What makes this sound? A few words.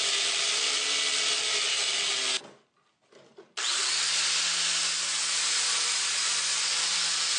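welder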